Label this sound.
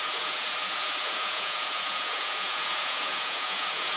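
vacuum cleaner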